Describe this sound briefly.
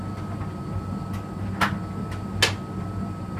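Electrolux front-loading washing machine turning its drum during a 40°C cotton wash: a steady low hum and a thin steady whine from the motor.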